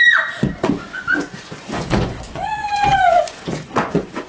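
A girl screaming in fright, a short high shriek at the start and a second, falling cry about three seconds in, with thumping footsteps as she runs off.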